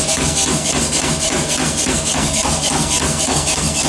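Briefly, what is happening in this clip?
Power hammer striking a red-hot steel bar through a hand-held top tool in a fast, even run of blows.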